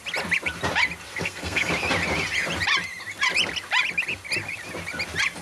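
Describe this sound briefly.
Goslings peeping in a brooder: many short, high calls that rise and fall, with small scattered clicks and scratches.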